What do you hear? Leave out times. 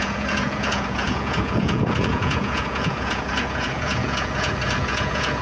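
Diesel engine of a Doosan DX140 excavator running loudly and steadily while blowing heavy white exhaust smoke, a fault the owner puts down to the fuel injectors.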